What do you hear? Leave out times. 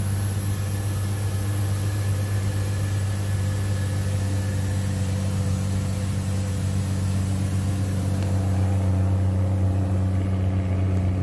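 The diesel engine of a custom Leyland truck with a 411 engine, running steadily under way as heard from the cab, a continuous low drone whose pitch holds nearly constant.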